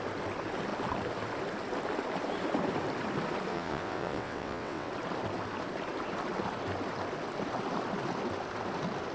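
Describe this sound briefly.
Shallow stream running over rocks.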